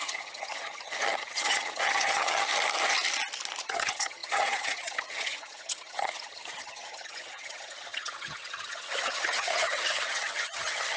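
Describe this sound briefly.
Small creek running and trickling over rocks.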